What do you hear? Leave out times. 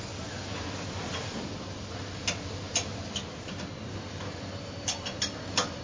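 Irregular sharp metallic clicks and taps of hand tools at work on a travelator's handrail drive machinery, over a low steady hum.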